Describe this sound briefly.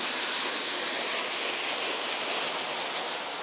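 Water pouring over a small river waterfall.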